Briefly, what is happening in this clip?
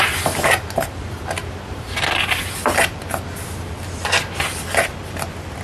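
Pages of a thick photo book being turned one after another.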